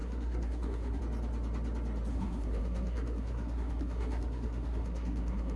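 Komatsu WA180 wheel loader's diesel engine running steadily as the machine is driven, heard loud from inside the cab. It is a low rumble with a fast, regular ticking over it: the engine has a rod knock.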